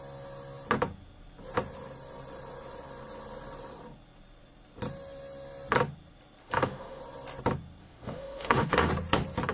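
Small brushed DC motor with a worm gear on its shaft, driven by a homemade servo-board ESC from a radio-control transmitter, whirring in several short runs of one to two seconds, each starting and stopping with a click.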